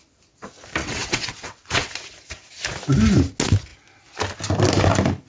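Small modelling items clattering and knocking against the desk as they are knocked over, with two sharp knocks. A short grunt and a low murmur come in between.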